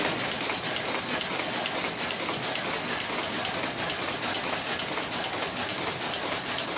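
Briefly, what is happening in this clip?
Power loom weaving striped chenille fabric, a fast, steady mechanical clatter.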